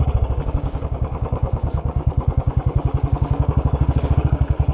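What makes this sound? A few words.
motorcycle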